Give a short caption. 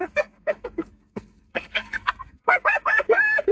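Spotted hyena giggling.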